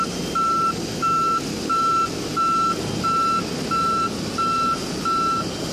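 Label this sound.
road roller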